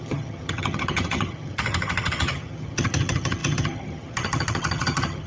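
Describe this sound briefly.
Royal Kludge RK84 mechanical keyboard being typed on in quick bursts of key presses with short pauses between them. It is modded with lubed and filmed Durock EV-01 tactile switches, PBT keycaps, lubed plate-mount stabilizers and foam and tape mods.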